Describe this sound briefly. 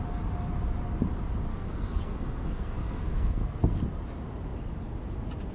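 City street traffic ambience: a steady low rumble of passing vehicles.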